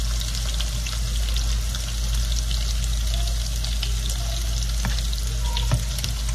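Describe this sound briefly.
Half-and-half Alfredo sauce sizzling in a pan on the stove: a steady crackling hiss.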